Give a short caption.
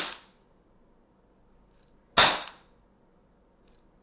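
CZ 75 P-07 Duty CO2 BB blowback pistol firing single shots in slow, steady succession.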